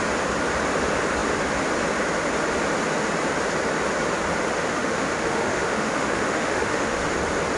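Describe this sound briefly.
Heavy rain pouring down steadily on garden plants, a dense even hiss.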